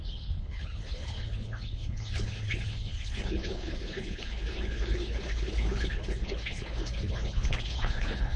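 A German Shepherd nosing and mouthing a chicken on dry leaf litter: a scattering of soft clicks, crackles and rustles, over a steady low rumble.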